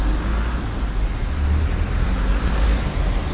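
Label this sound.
rumble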